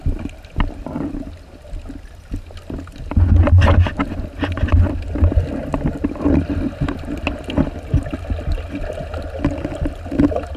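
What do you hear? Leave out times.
Muffled underwater sound through a submerged camera's housing.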